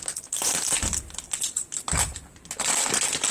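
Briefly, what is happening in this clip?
Clear plastic bag crinkling as a plush toy is handled and cut open with scissors: irregular crackles and clicks.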